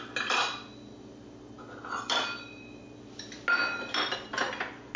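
A nested set of measuring cups clattering and clinking as they are handled and set down on a countertop: about half a dozen separate knocks, some with a brief ring.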